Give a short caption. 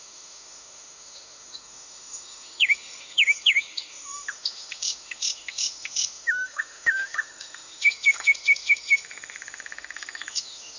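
Small birds chirping and singing, with quick trills of repeated notes and short falling calls, over a steady high-pitched drone.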